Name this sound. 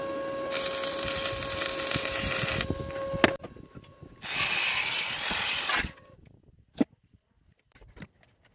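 angle grinder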